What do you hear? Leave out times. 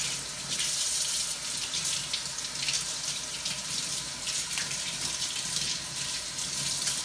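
Kitchen tap running into a sink as beet greens are rinsed under it to wash off mud, a steady hiss and splash with a few light knocks.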